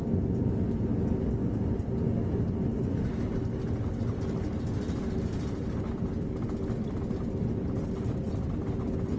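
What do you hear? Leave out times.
Cabin noise of an Airbus A340-300 rolling on the ground, heard from inside near a front window: a steady hum and rumble from its four CFM56 engines.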